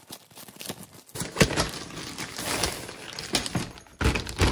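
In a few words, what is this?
plastic bag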